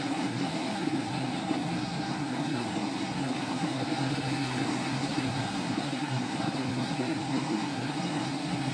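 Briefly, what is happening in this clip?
Airliner cabin noise during the approach: the steady rumble and rush of the jet engines and airflow.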